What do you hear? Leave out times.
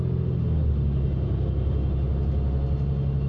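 Inside a 2019 New Flyer XD40 diesel city bus under way: a steady low drone of the engine with road noise.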